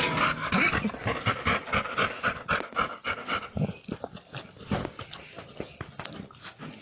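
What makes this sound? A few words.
dog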